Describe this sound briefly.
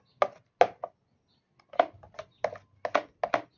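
A metal spoon stirring a thick white cream mixture in a plastic bowl.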